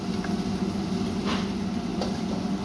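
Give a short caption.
Steady roar from a commercial gas wok range, with metal ladles and spatulas clanking and scraping in woks as food is stir-fried, and frying sizzle.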